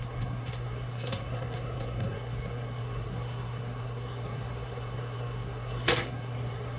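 Steady low hum with a few faint taps, and one sharp click or knock about five and a half seconds in.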